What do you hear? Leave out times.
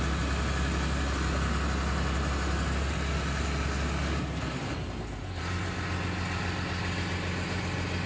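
Small crawler bulldozer's diesel engine running steadily.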